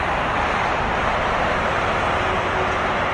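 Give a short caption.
Boeing 777-300ER's GE90 turbofan engines at approach power as the airliner comes in to land: a steady jet hiss and roar that grows louder as the plane nears.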